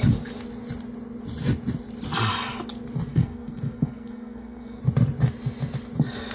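A kitchen knife stabbing and carving into a raw beef roast on a wooden cutting board, with hands pressing the wet meat: scattered soft knocks and squishes, a cluster of them about four and a half seconds in, over a steady low hum.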